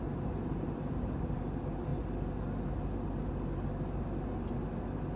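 Airliner cabin noise in cruise flight: a steady, deep rumble of engines and rushing air.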